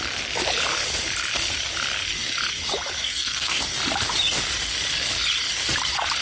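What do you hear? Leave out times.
Chorus of many frogs calling together, with scattered short clicks over a steady high hiss.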